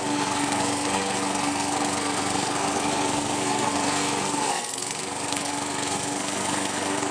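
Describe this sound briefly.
Walk-behind Lawn-Boy commercial mower with a replacement engine, running steadily under load while mowing grass.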